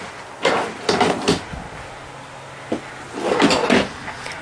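RV kitchen cabinet drawer on full-extension slides being pulled open and pushed shut: a scraping rattle about a second in, then more rattling that ends in a sharp knock as it closes.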